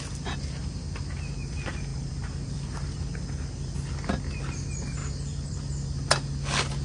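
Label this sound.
cookware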